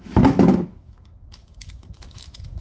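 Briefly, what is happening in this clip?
Scattered clicks and knocks of household objects being handled.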